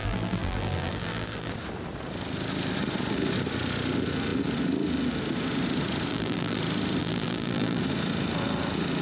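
Ducati motorcycle engine and exhaust running steadily under way, picked up close to the exhaust silencer, with other motorcycles riding alongside.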